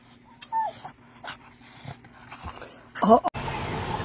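A dog whimpering in short, high, falling whines among small clicks and scuffs, then a louder, wavering cry a little over three seconds in. The sound cuts off abruptly and a steady hiss takes over for the last half second.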